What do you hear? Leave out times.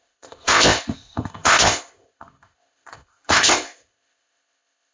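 Four loud, sharp bangs from fastening work on a wooden layout frame.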